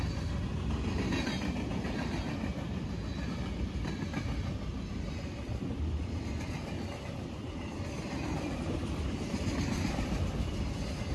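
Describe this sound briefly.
CSX freight train cars rolling past, their wheels clicking and clacking over the rail joints in a steady rhythm.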